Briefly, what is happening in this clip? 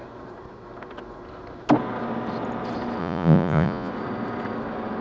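Metal lathe running with a steady hum while a parting tool cuts off a threaded nut from the spinning stock.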